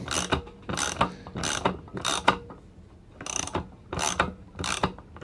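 Ratchet socket wrench clicking in short runs as it is swung back and forth, backing off a mower's height-adjustment bolt. There is a run of clicks about every half second, with a pause near the middle.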